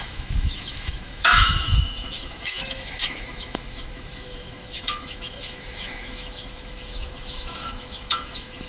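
Forged iron trammel hook and hanging chains clinking against a steel pan lid as they are handled: a handful of sharp metallic clinks, the loudest about one and a half seconds in, with a short ring after it.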